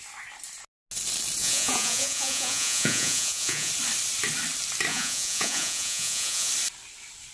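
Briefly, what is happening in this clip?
Eggplant strips frying in a wok of hot oil, a steady sizzle broken by scrapes and clicks of a wire strainer against the wok as the strips are lifted out.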